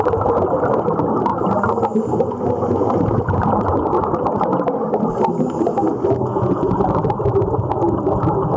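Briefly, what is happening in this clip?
Scuba diving heard underwater through a camera housing: a steady, muffled churning rumble of water and exhaled bubbles.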